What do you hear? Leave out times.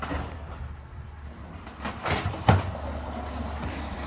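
Natural-gas-powered automated side-loader garbage truck running steadily while its arm lifts a cart and dumps it into the hopper.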